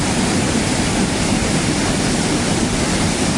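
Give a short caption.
Small waterfall and fast-flowing stream: water pouring over rocks and churning in the pool and bed below, a loud, steady rush.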